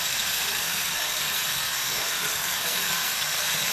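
Electric drill running steadily with a thin, high, even whine as it bores into the metal furring channel of a ceiling frame.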